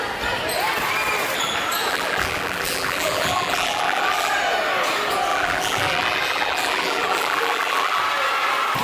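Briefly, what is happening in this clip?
Basketball being bounced on a hardwood gym floor at the free-throw line, over a steady hubbub of many spectators' voices talking and calling out.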